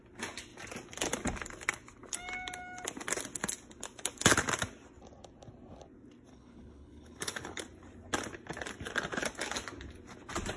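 Close handling noise at a phone's microphone: irregular rustles, scrapes and knocks, with the loudest knock about four and a half seconds in. About two and a half seconds in there is one short, steady, high-pitched tone.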